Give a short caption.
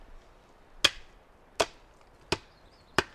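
Axe chopping wood.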